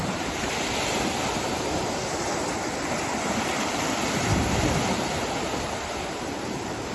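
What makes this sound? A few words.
ocean waves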